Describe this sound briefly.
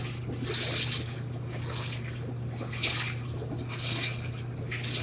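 Tumble dryer running.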